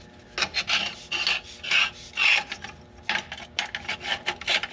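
Metal rubbing and scraping in short irregular strokes, with a few sharp clicks, as a new kickdown (second-gear) band is worked by hand around its drum inside a Dodge Ram's 47RE-family automatic transmission.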